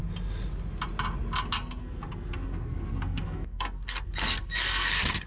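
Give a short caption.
Metal clinks and taps of tools and brake hardware as the rear caliper bolts are refitted, over a steady low hum.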